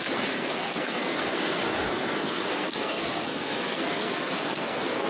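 Lake waves washing steadily against the rocks of a breakwall, with a single sharp click about two and a half seconds in.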